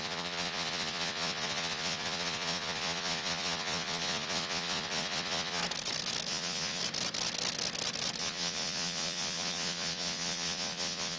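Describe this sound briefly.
Modified pulling-tractor engine with open stacked exhausts running loud and steady.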